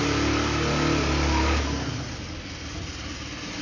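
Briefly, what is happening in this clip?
A 200cc ATV engine running at high revs while the quad is drifted.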